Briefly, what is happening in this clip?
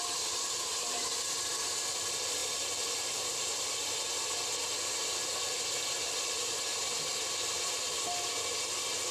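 Sliced onions sizzling in hot oil in a pressure cooker: a steady frying hiss.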